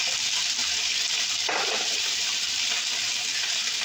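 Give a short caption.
Food frying and sizzling in a frying pan on a gas burner, with a wooden spatula scraping and tapping against the pan as it is stirred.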